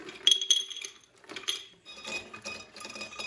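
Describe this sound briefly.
Cashews poured from a foil pouch into a tall glass jar.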